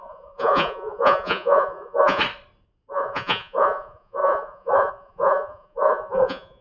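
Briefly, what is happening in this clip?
A dog barking over and over in short runs of two to four barks with brief pauses between them.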